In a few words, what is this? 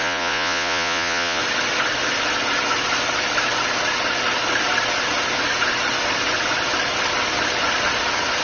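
milling machine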